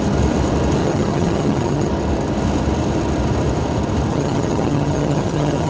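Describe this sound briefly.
Car driving at a steady road speed, heard from inside the cabin: steady engine and road noise.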